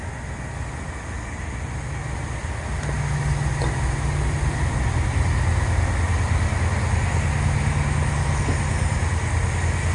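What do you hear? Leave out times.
Diesel trains idling at a station platform.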